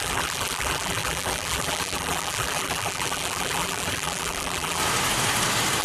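OO gauge model freight train of coal wagons rolling past on model railway track: a steady rattle of small wheels on the rails.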